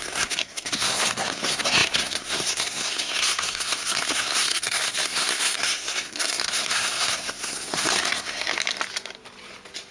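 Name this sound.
wrapping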